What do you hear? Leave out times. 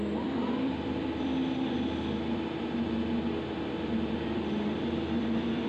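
CNC turning lathe running: its spindle and drives give a steady hum with a constant tone while a turret-held tool works the spinning workpiece.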